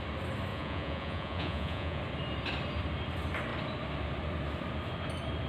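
Steady low rumble and hiss of background room noise, with a few light clicks about one and a half, two and a half, and three and a half seconds in.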